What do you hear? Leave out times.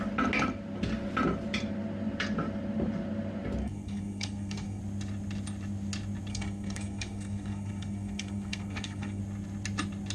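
Quick small metallic clicks and clinks of a close-coupling bolt and nut being worked loose under a toilet cistern, over a steady low hum.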